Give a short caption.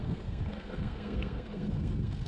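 Wind rumbling on the microphone over the noise of a vehicle on the move.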